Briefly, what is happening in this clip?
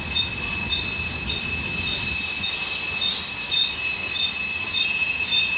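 Slow-moving freight train's steel wheels squealing on the curving track as the covered hoppers roll past.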